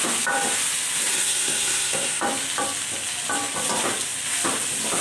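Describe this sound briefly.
A metal spatula scrapes and knocks against a steel kadai, stirring grated coconut into sautéed vegetables over a steady frying sizzle.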